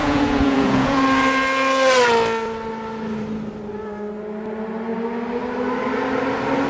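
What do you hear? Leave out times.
Motorcycle engine accelerating through the gears over wind rush.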